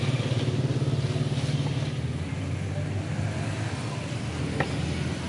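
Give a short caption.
A motor engine running steadily close by, a low, even rumble.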